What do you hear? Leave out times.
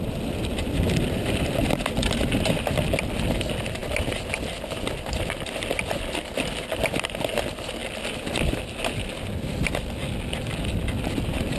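Mountain bike rolling fast over a dirt trail: tyre rumble with frequent sharp clicks and rattles as the bike hits bumps.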